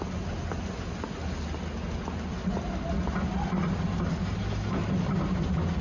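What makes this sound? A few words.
tram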